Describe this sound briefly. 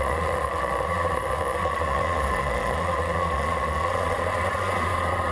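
Quadcopter's electric motors and propellers buzzing steadily in flight, heard from on board. A whine that drifts slightly up and down in pitch sits over a low rumble.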